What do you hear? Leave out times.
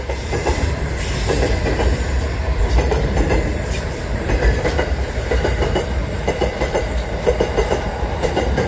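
Container wagons of an intermodal freight train rolling past: a steady rumble and rattle of steel wheels on the rails, with short high-pitched wheel squeals a few times.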